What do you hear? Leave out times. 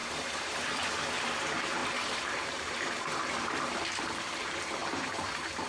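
Water poured from a glass into a pan of thick spiced potato curry, splashing and filling as it goes in for the gravy. The pouring breaks off briefly a few times.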